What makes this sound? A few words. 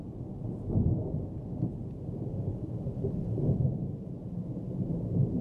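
thunder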